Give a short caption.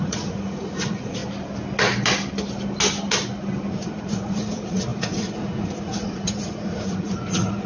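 Sharp metallic clinks and knocks against a stainless steel bowl as dough is handled over it.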